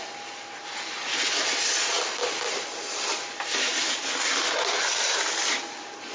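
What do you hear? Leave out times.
Soft rubbing and squishing of a rubber balloon pressed and dragged through wet acrylic paint on a canvas, in two stretches with a few small clicks.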